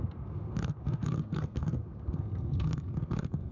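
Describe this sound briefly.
Bicycle rolling along a concrete sidewalk, heard from a phone mounted on the bike: a steady rumble with constant rapid rattling and knocking from the bike and mount.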